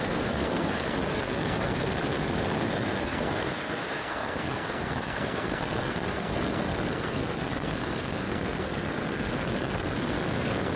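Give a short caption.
Rushing airflow and the high whine of a Radjet model jet's 3800kv brushless motor driving a 5x5 propeller, picked up by a keyfob camera mounted on the plane.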